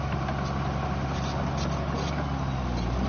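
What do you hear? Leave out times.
Diesel engines of Shantui crawler bulldozers working under load.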